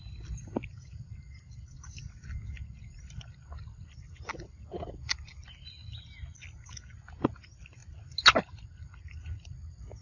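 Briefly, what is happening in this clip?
A macaque chewing and biting into ripe mango close up: wet, crunchy eating sounds with scattered short clicks.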